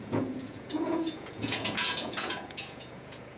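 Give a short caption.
An engine idling steadily under a run of irregular metal knocks and clanks.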